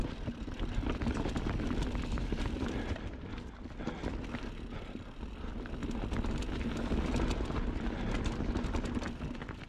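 Mountain bike ridden down rocky singletrack: a steady low rumble from the tyres rolling over dirt and rock, with frequent sharp knocks and rattles as the bike bounces over the rocks.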